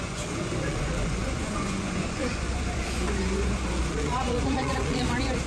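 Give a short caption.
Several people talking quietly at once, voices overlapping.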